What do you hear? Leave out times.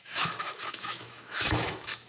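A heavy fabric vest and foam block being handled: rustling, rubbing and scraping in several short bursts.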